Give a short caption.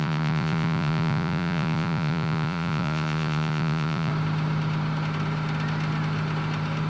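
Engine of a wooden river boat running steadily at a constant pitch, with no change in speed.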